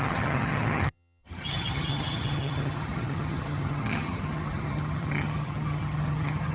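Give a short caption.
City bus, a Volkswagen 17-230 OD, running with its diesel engine as it drives close past.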